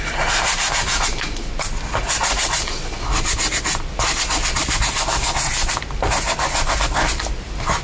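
Hands rubbing over paper on an open book page: a run of quick, faint scuffing strokes.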